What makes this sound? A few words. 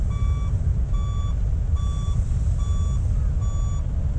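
reversing alarm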